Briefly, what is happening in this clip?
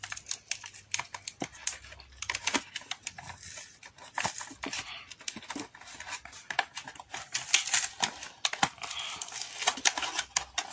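A toy car's clear plastic blister pack and cardboard backing card crinkling and tearing as the package is pulled open by hand.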